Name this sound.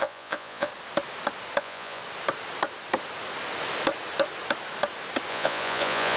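wood chopping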